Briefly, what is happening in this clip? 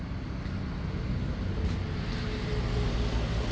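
Road traffic: a vehicle passing on the road.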